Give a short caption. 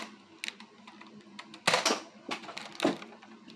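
Nerf Disruptor spring blaster being primed and fired again and again.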